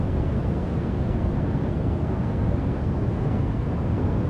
Nimrod Dam - Walking around Nimrod Dam
Walking around Nimrod Dam. I walk from the parking lot to the center of the dam and peer over the outflow side. Then I walk over to the inflow side of the dam and finally I walk off of the dam and sit on a bench on the outflow side of the dam. A C-130 makes a low pass early in the recording.